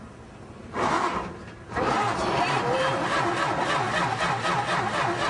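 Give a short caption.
A car engine being cranked by its starter without catching, the sign of a flooded engine.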